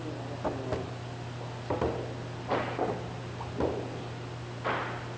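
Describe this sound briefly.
Heavy wooden stair boards knocking and bumping against one another as they are shifted by hand, about a dozen irregular wooden knocks, with a steady low hum underneath.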